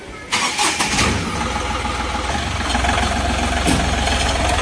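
Ashok Leyland pickup truck's engine starting about half a second in, then idling steadily, with a single click near the end.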